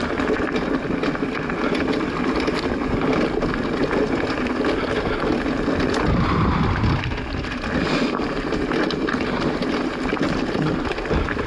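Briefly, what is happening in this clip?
Mountain bike riding down a rough single-track trail: tyres running over stones and the bike rattling, with wind noise on the microphone.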